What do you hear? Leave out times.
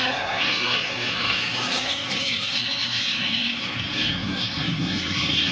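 Several air-cooled two-stroke racing kart engines running on the track, their pitch rising and falling as they accelerate and lift off through the corners, with more than one engine heard at a time.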